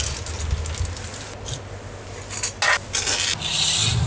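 Stack of plastic model-kit runners rattling and scraping as it is handled and lifted off a wooden desk, with a sharper plastic clack about three seconds in.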